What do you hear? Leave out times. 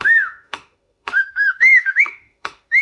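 Cockatiel singing: phrase after phrase of short, arching whistled notes, broken up by sharp clicks.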